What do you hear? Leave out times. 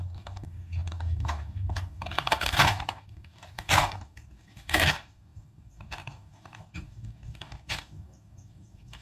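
Plastic toy food pieces handled on plastic plates: sharp plastic clacks and taps, with a few longer ripping sounds of velcro pulling apart as the toy burger is separated.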